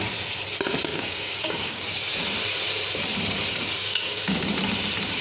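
Diced fresh tomatoes sizzling in hot oil with sautéed onions in a pot, stirred and scraped with a wooden spatula. The sizzle grows louder about two seconds in.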